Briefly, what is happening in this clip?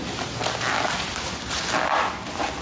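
Cardboard shipping box being opened by hand: flaps scraping and plastic packaging inside rustling and crinkling in irregular bursts.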